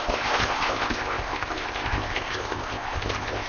Sounds of rural area - river 2
| - Description - |
Water flowing down a small river